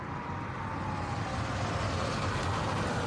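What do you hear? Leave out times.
Car engine running with a steady low hum.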